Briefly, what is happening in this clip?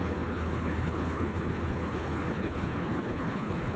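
Airbus A320-200 cabin in flight: the steady drone of its IAE V2500 engines and the rush of air past the fuselage, with a low hum underneath.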